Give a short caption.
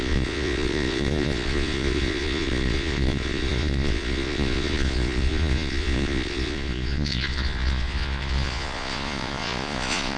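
Riding a bicycle: a steady low rumble of tyres rolling over the path and wind on the microphone, with a few sharp clicks and rattles from the bike.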